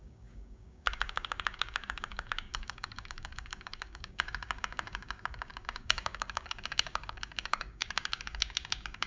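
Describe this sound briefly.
Fast typing on a Keychron Q8 Alice-layout mechanical keyboard with Gateron G Pro Red linear switches, a steel plate and stock PBT OSA keycaps.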